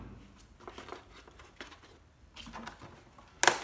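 Handling noise as a cordless drill is handled: light clicks and rustling, then one loud knock about three and a half seconds in.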